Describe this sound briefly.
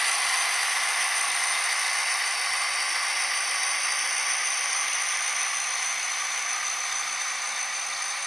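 HO-scale model diesel locomotives running past close by on the layout track, giving a rattling, clattering running noise with a steady high whine.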